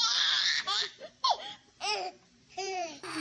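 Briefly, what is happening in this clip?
A baby laughing in a run of short, high-pitched bursts.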